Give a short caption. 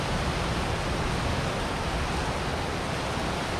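Heavy rain falling steadily on wet pavement.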